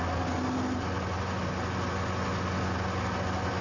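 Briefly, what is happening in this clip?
Diesel engine of a KhTZ-17221 wheeled tractor running steadily while pulling a cultivator through the field.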